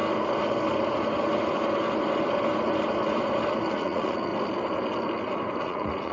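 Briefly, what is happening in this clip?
Sur-Ron X electric dirt bike under way: a steady whine from its motor and drivetrain over tyre and wind noise, its bearings running noisy.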